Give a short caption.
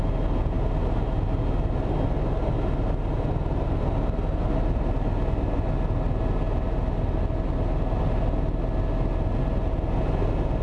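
Helicopter engine and rotor running steadily: a loud, even drone with a few constant whining tones over it.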